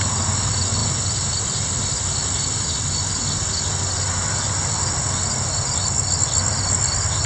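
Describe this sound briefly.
Steady chorus of crickets and other insects, an unbroken high-pitched chirring.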